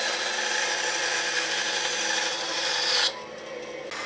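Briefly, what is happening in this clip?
Bandsaw running and cutting through a thick softwood block along a curved line.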